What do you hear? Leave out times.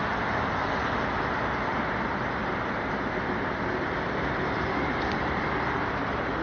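Steady road traffic noise, the even hum of many cars passing.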